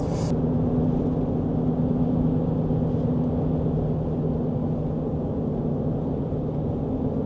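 Steady road and engine noise inside a pickup truck's cabin while driving at highway speed: a low drone with a couple of held hums, cutting off suddenly near the end.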